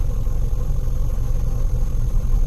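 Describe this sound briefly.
Steady low rumble inside a car cabin.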